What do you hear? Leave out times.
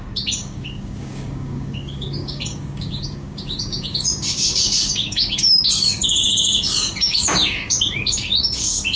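Caged European goldfinch singing.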